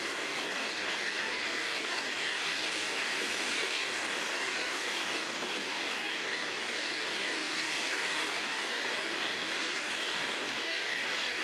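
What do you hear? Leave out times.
Florida East Coast Railway freight cars rolling past at close range: a steady clatter of steel wheels on the rails.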